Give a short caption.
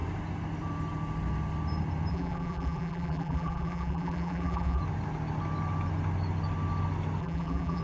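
Heavy eight-wheel dump truck's diesel engine running steadily while the hydraulic hoist raises the loaded bed to tip out soil.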